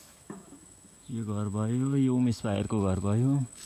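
A man talking for about two seconds from just over a second in, over a steady, high-pitched drone of insects.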